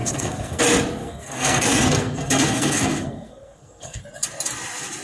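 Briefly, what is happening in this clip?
Mechanical rattling and whirring from a recovery truck as a car is secured on its bed: a steady hum under uneven, louder rattling surges.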